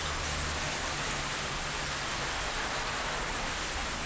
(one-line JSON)
{"title": "refrath, lustheide, rain on the balcony", "latitude": "50.95", "longitude": "7.11", "altitude": "68", "timezone": "Europe/Berlin"}